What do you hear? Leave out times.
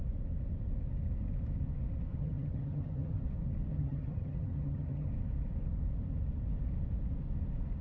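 Van engine and road noise while driving uphill: a steady low rumble with a faint constant hum above it.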